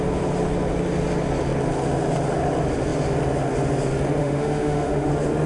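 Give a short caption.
Polaris snowmobile engine running as the sled rides along.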